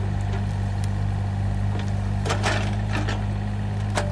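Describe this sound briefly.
Takeuchi TB135 mini excavator's diesel engine running steadily under hydraulic load, with scattered knocks from the working bucket.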